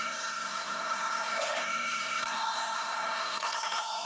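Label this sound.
mallet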